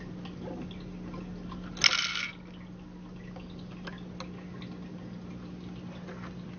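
A short burst of rattling plastic about two seconds in as the Lego garbage truck's rear loading mechanism is turned, followed by a few faint clicks over a faint steady hum.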